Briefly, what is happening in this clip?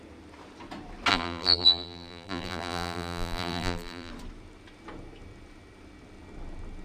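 Early Kone lift.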